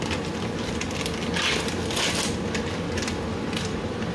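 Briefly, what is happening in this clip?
A plastic sausage package rustling and crinkling in short bursts as it is torn open and handled.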